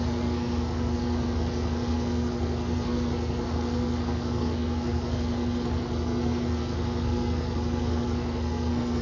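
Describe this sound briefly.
Old top-loading washing machine running mid-cycle, its motor giving a steady, unbroken hum over a low rumble.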